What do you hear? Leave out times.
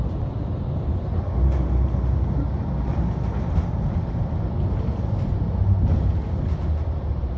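Cabin ride noise of a New Flyer XD60 articulated diesel bus underway.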